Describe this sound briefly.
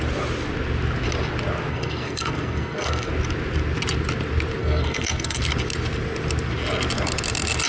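Light clicks, taps and scrapes of a steel pick tool working at the plastic electrical plug on a C5 Corvette fuel pump, pressing the connector's locking tab to release it. The clicks are scattered.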